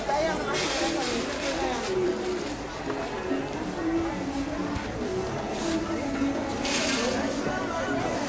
de Mayo, Cochabamba, Bolivia - Mercado 25 de Mayo, Cochabamba
A 4 channel recording mixed down to stereo, front mic was an Audio-Technica 4029 mid side mic, rear mics were 2x Rode Lavaliers, recorded onto a SD 664.
20 April 2017